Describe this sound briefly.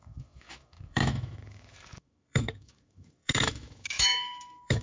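Restored antique pickaxe's steel head striking concrete and hard ground.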